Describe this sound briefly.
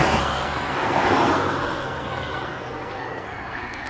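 A vehicle passing at speed on a motorway.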